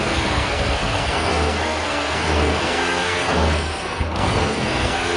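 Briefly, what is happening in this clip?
Corded rotary hammer drill hammering into a plastered brick wall, its motor pitch wavering under load.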